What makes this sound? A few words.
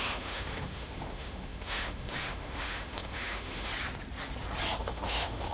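spray bottle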